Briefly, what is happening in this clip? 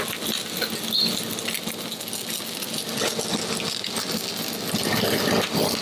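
Food sizzling in hot fat on a griddle and in a saucepan, with irregular clinks and scrapes of metal utensils and pans.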